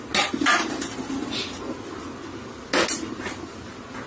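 Three sharp knocks of a light object against a hard shelf top: two close together about half a second in, and one more near the three-second mark.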